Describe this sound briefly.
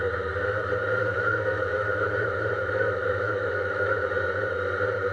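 Quadcopter drone's electric motors and propellers running with a steady whine, picked up by the camera mounted on the drone in flight.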